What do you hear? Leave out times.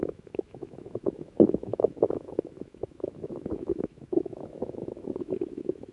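Stomach growling: a long, irregular run of low gurgles and short bubbly pops.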